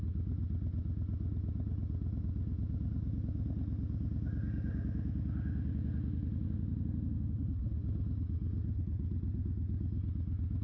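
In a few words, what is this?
motorcycle engine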